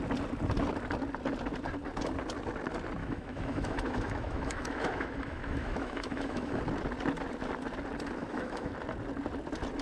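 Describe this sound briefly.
Enduro mountain bike riding down a rough, stony dirt trail: tyres rolling and crunching over rocks, with a constant rattle of small knocks from the bike and a steady hum underneath.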